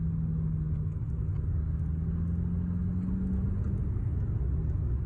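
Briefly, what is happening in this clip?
Car engine and road rumble heard from inside a moving car.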